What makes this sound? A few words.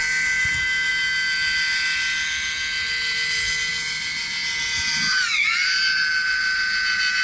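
electric motor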